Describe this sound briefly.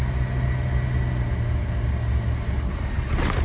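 Car engine running with steady road and tyre rumble, heard from inside the car.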